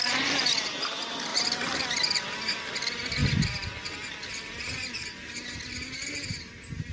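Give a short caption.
Electric drive motor and gearbox of a radio-controlled tracked snowcat whining as it drives through snow.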